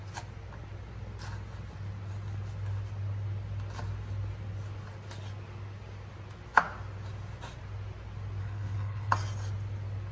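Kitchen knife slicing a yellow bell pepper into strips on a wooden cutting board: the blade knocks on the board every second or two, with two sharper knocks in the second half, over a steady low hum.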